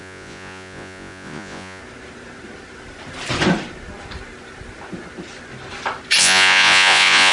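A glass reptile tank and its loose coconut-fibre substrate being worked by hand: a single knock about three and a half seconds in, then a loud scraping rush for about the last second and a half.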